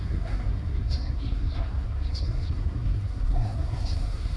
In the temple plaza, Hot weather, Traffic Sound, Birdsong, Small village